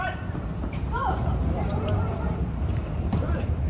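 Open-air small-sided football game: two brief shouts from players on the pitch, one at the start and one about a second in, over a steady low rumble, with a single sharp knock a little after three seconds.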